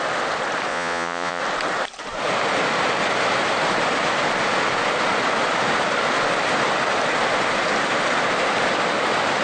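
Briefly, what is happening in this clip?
Floodwater rushing steadily over rocky rapids of a river in spate.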